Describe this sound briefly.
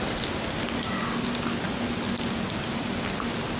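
Boiling water poured from a steel pot onto spinach leaves in a glass bowl.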